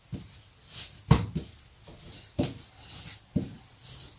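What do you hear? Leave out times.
Dough for meat pie being kneaded by hand on a floured countertop.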